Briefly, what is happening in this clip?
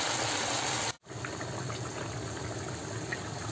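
Steady hissing of khichuri cooking in a pan on the stove, with faint small crackles.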